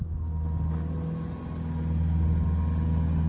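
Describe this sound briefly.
Bobcat skid steer's diesel engine running steadily as the machine drives with a load of hay bales.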